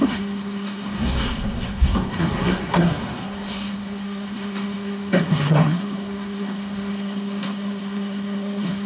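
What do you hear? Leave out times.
Refrigerator door opened and closed, with knocks and clatters of things being taken out and handled: a few light knocks early.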